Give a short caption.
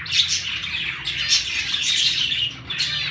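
Mixed aviary flock of budgerigars, cockatiels and zebra finches calling over one another in a dense, unbroken chatter of short, high chirps.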